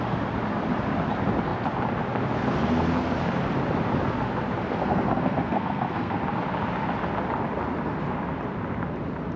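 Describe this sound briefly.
City street traffic: cars passing steadily on the road alongside.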